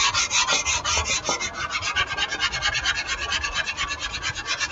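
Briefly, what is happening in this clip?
Hand-held 220-grit dry sandpaper rubbed in rapid, continuous back-and-forth strokes over dried wall spackle on a foam model-airplane wing, taking the excess filler down.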